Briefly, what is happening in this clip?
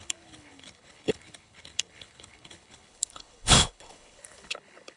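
Wood being cut by hand to make lap joints in thin walnut strips.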